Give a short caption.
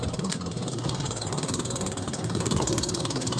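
A small boat's motor idling steadily.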